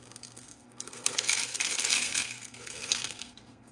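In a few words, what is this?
packaging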